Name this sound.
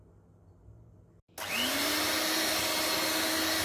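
hand mixer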